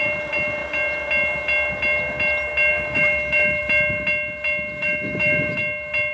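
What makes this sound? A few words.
bell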